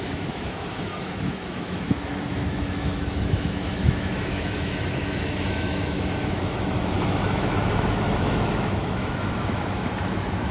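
An engine running steadily with a low hum, its noise swelling a little in the second half.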